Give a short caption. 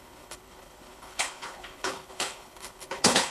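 Irregular metallic clicks and clacks of a 1950s Philips 35 mm projector being threaded with film by hand, as its sprocket roller clamps and film gate are opened and snapped shut.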